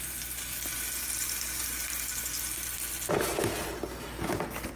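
A faint steady hiss, then several short clacks of a red plastic food-storage container being handled on a kitchen counter, over about a second near the end.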